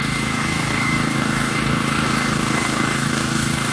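1 kW portable petrol generator running steadily, a fast even engine beat with a thin steady high tone over it.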